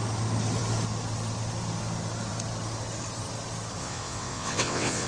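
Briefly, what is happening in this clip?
A steady low hum, engine-like, under quiet outdoor ambience.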